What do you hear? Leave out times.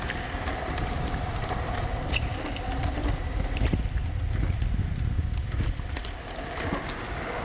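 Pulse 10 Dual Pro electric scooter, both 1200 W motors driving, climbing a hill at full power. A steady motor whine sits over heavy wind rumble on the microphone and tyre noise, with scattered clicks and rattles from the deck over bumps.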